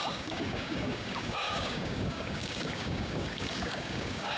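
Water sloshing against the side of a small boat where a large snook is held in the water, with wind rumbling on the microphone.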